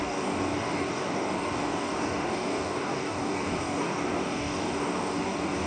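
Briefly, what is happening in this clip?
Steady cabin noise inside a Boeing 747-400 taxiing: the jet engines at low taxi power and the air-conditioning hiss blend into an even rush with a constant low hum.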